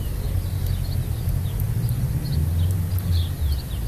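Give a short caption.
Small birds chirping repeatedly, short falling chirps scattered throughout, over a steady low rumble.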